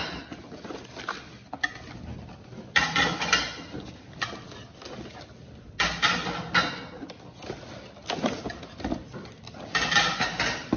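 Corrugated cardboard plate separators rustling and scraping as they are pulled out of a box of plates, with small clinks of the plates. It comes and goes in several bouts.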